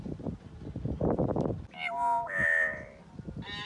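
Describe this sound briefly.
Caged hill myna calling.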